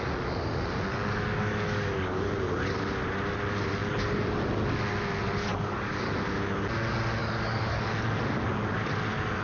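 Polini Thor 250 single-cylinder two-stroke paramotor engine running at steady power, its pitch wavering slightly and dropping a little about six and a half seconds in, with heavy wind rush over the microphone.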